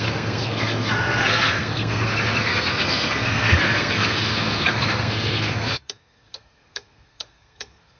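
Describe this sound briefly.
Crows cawing repeatedly over a steady rushing background with frequent small crackles.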